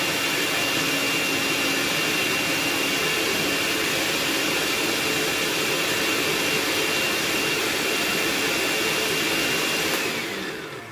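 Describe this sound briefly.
Electric countertop blender running at a steady speed with a steady whine, blending ginger into a pulp.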